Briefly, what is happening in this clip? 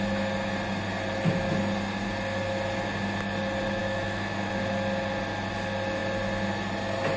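Bakery spiral dough mixer running steadily, its motor and hook turning through dry flour.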